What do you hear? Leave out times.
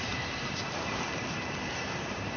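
Distant EMD G22U diesel-electric locomotive running, a low steady rumble.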